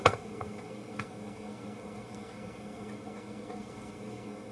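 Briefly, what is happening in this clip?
Silicone spatula stirring thick hot process soap paste in a plastic bowl: soft squishing and scraping with scattered light clicks, over a steady low hum.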